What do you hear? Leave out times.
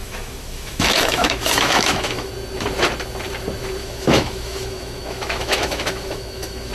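Scattered knocks, bumps and clatter of household objects being handled and moved.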